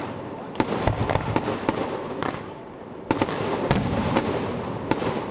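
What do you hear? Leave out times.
Fireworks display going off: sharp bangs and dense crackling in quick volleys.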